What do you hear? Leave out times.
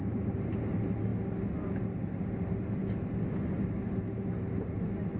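Steady hum of a jet airliner's engines idling on the ground, heard from inside the cabin, with a low drone and a few faint clicks.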